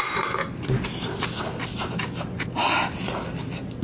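A ceramic bowl is set down on a plate with a sharp clack and a low knock in the first second. Chewing and small mouth clicks follow, and about three seconds in there is a short, sharp breath out against the burn of very spicy fire noodles.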